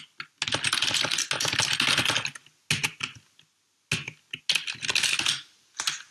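Typing on a computer keyboard: two quick runs of keystrokes, with a few single key presses between them and near the end.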